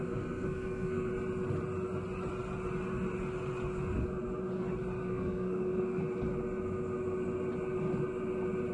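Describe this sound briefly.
Twin Mercury outboard motors running steadily, a constant drone with a steady hum that holds one pitch throughout.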